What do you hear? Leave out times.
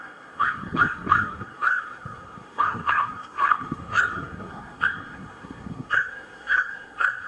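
A dog barking over and over in short, high yaps, about nineteen of them in quick runs.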